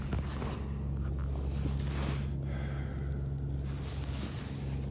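Soft swishing of nylon tent and sleeping-bag fabric as the phone is handled and moved, a few brief rustles over a steady low hum.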